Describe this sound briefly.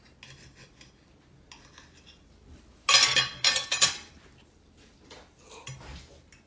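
Fork and knife clinking and scraping against a plate while cutting a crepe.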